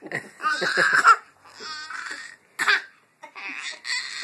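Baby laughing and babbling in several short, excited bursts, some breathy and squealing.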